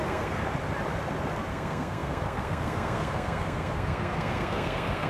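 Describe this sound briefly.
Wind buffeting the microphone with steady rumbling noise, over the wash of water and boats on the water.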